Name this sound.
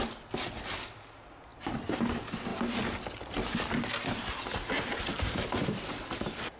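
plastic packaging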